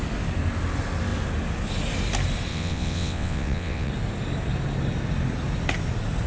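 Steady low rumble of road traffic, with two sharp taps about three and a half seconds apart: the marching Evzones' hobnailed tsarouchia shoes striking the marble.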